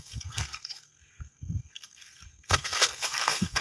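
Dry grass and plastic litter crackling and rustling as a fish is handled on the ground: scattered crackles in the first second, then a louder, denser crackling stretch in the last second or so.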